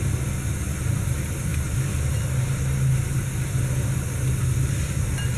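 A steady low hum with no breaks or changes.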